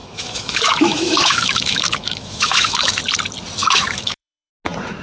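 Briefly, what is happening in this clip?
Water sloshing and splashing in quick, irregular bursts as a mesh keep net holding crucian carp and tilapia is hauled up at the water's edge, the fish thrashing inside.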